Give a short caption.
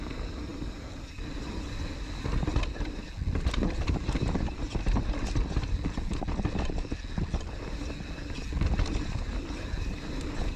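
Mountain bike rolling down a rough, rocky and rooty trail: a continuous clatter of the bike and tyres over the ground.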